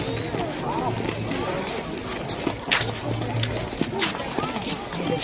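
Footsteps on stone paving, irregular clicks of shoes on the slabs, over the murmur of people talking at a distance.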